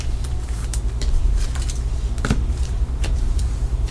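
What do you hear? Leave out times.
Trading cards and plastic card holders being handled and set down on a table: scattered light clicks and rustles over a steady low hum.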